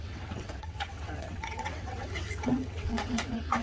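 Plates and cutlery clinking at a dining table, with low voices and a steady low hum underneath. A few short clinks come in the second half, and one sharp one near the end is the loudest sound.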